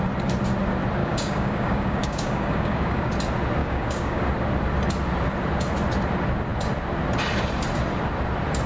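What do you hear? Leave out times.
GE P32AC-DM Genesis diesel locomotive running as it slowly tows a single Amfleet coach.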